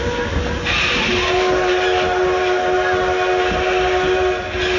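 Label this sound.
steam whistle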